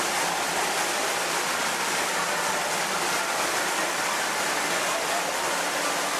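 Water gushing from the exit of the Hurricane Hole waterslide and pouring into its splash pool: a steady rushing of falling water, even in level throughout.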